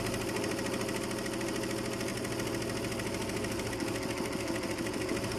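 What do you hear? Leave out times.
Laser cutting machine running: a steady hum with a high hiss.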